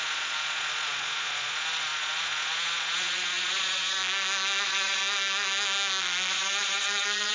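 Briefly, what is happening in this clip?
Cox Baby Bee .049 two-stroke glow (nitro) model engine running at full speed, a loud, high-pitched steady whine.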